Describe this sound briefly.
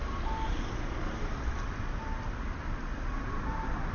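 Street traffic at a town intersection: cars and a scooter passing over a steady background.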